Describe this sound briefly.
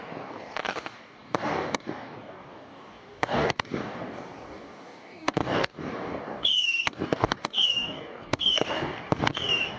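Ground fireworks going off in a metal box: a dense run of crackling pops over a hiss.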